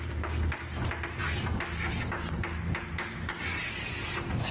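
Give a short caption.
Chalk writing on a blackboard.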